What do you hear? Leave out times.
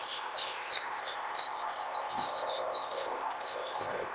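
Small birds chirping and singing in repeated short phrases over a steady background hiss.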